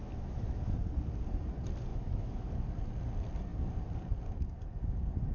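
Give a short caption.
Wind buffeting the microphone as a road bike rides along a city street, over a steady low rumble of road and traffic noise.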